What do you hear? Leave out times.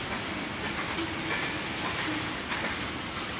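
Freight train cars rolling steadily past, with continuous wheel-on-rail rumble and clacking of wheels over the rail joints.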